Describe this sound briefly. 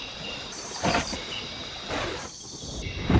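Bornean elephants wading across a river at night: water splashing and sloshing in a few short surges.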